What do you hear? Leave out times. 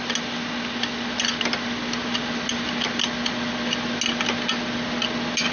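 Ratchet with a 7/16-inch socket tightening two 1/4-20 bolts on an oil catch can mount: a run of irregular, sharp metallic clicks. A steady low hum sits underneath.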